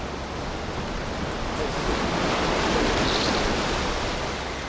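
Steady rushing of wind and surf, swelling for a moment about halfway through.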